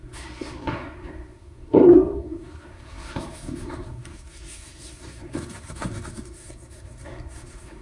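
Cloth shop rag rubbed in irregular strokes across the machined deck of a Slant Six engine block, wiping it clean with acetone before the cylinder head goes on. A single sharp knock about two seconds in is the loudest sound.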